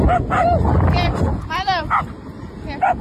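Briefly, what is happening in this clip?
Dogs at play giving a string of short yips and whines, some sliding up and down in pitch.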